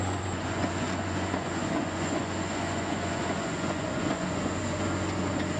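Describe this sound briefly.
Caterpillar D11N crawler dozer working under load: a steady, deep diesel engine drone with a thin high whine above it.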